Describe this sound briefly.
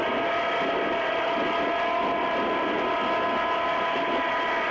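SAME 360C tractor running steadily under load, driving a rear flail mower through tall grass. A steady whine sits over the engine noise.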